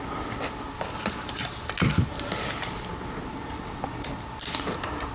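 Scattered light clicks and taps of fingers pressing and working a plastic screen protector on a camera's rear screen and body, the loudest about one and a half seconds in.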